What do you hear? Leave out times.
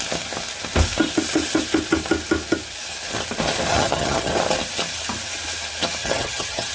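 Tomato ketchup sizzling in a small stainless steel pot as it is stirred with a wooden spoon.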